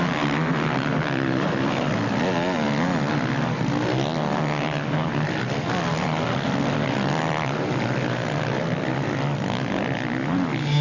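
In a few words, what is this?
dirt bike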